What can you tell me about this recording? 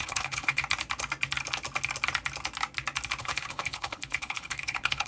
Sound effects > Objects / House appliances
Fast Mechanical Keyboard Typing 01
Fast typing on a mechanical keyboard. Take 1 Keyboard: havit HV-KB389L - Blue Switches